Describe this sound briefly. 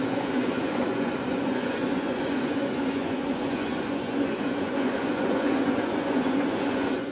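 Freight train of covered hopper wagons passing close at speed.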